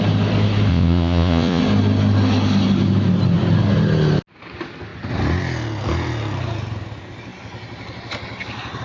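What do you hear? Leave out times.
A motorcycle engine runs loudly and steadily.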